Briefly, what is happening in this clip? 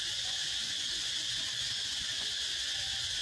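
Steady, high-pitched chorus of insects: a shrill, continuous buzz that holds unchanged in pitch and level.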